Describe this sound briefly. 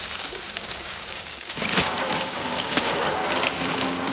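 A 1/10-scale Traxxas TRX-4 RC crawler driving off-road.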